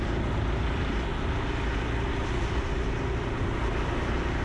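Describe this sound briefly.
Honda Super Cub C125's air-cooled single-cylinder four-stroke engine running steadily while the motorcycle is ridden along the road.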